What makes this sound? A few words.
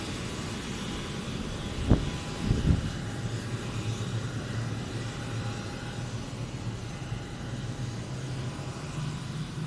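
airplane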